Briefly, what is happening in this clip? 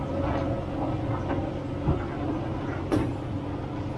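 Steady hum of car wash bay equipment, with sharp knocks and taps scattered through as a long-handled foam brush is scrubbed over a soapy car body.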